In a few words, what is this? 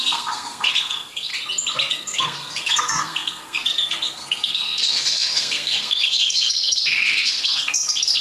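goldfinch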